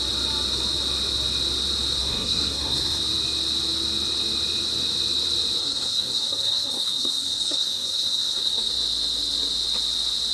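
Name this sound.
insects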